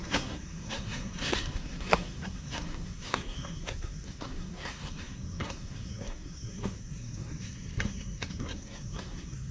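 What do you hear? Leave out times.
Footsteps crunching irregularly on a dirt and stone jungle trail, over a steady high-pitched buzz of insects.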